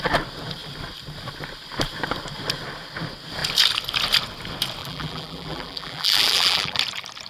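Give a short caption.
Whitewater splashing and rushing against a bodyboard and its board-mounted camera at the water surface.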